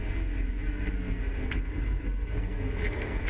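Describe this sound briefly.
Volvo 850 race car's engine heard from inside its stripped cabin, pulling up through the revs with the pitch climbing and dropping sharply at several upshifts, over constant road and wind noise.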